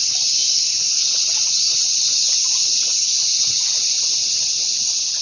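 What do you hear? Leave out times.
Steady, high-pitched chorus of summer insects buzzing without a break.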